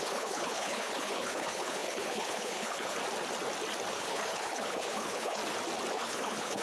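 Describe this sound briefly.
Flowing water making a steady, even rush.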